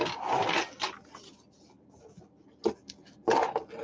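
Handling of a metal-chain costume necklace and a cardboard jewelry card: a rustling scrape through about the first second, a sharp click near three seconds in, and another short rustle just before the end.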